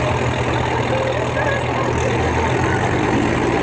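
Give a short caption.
Diesel tractor engine running steadily at idle: a continuous low hum with no revving.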